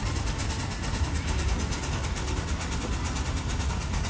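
1899 American Fire Engine Company steam pumper at work, pumping water to a tall hose jet. Its steam pump beats out a rapid, even chuffing over a low rumble.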